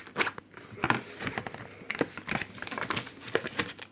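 Plastic and card packaging being worked open by hand, with irregular crinkling and crackling as it is bent and pried.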